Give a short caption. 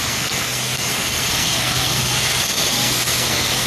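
Small waves washing onto a sandy beach, with wind on the microphone and a steady low drone underneath.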